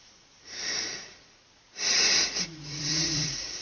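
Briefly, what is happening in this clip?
Domestic cat snoring faintly in its sleep.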